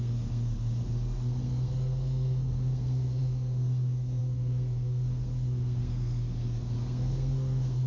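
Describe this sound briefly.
Twin engines and propellers of a Piper Seneca V, turbocharged Continental six-cylinders, droning steadily at approach power, heard inside the cockpit as a loud, even hum.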